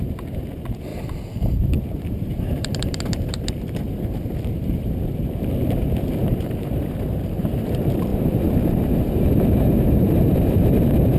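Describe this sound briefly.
Wind rumbling on a helmet-mounted microphone, together with the tyres and frame of a Specialized Demo 8.1 downhill mountain bike rolling and rattling over a dry dirt trail.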